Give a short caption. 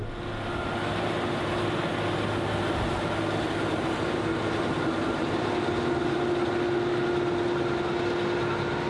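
John Deere 6R tractor and Schuitemaker Rapide self-loading forage wagon working at a steady load as the wagon's pick-up gathers grass.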